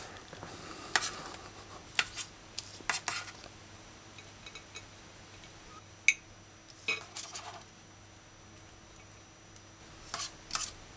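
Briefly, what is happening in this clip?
Kitchen knife clinking and scraping on a ceramic plate and a plastic cutting board as chopped onion is pushed onto the plate: scattered short clinks and scrapes with quiet gaps between.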